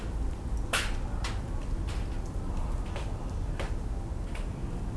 Jana III Sobieskiego housing complex - roof after rain
raindrops falling from trees on a tin roof of a shed that holds garbage containers. also sounds of traffic from a main street nearby and some late evening sounds from the surrounding buildings. (roland r-07)
31 May 2019, 22:16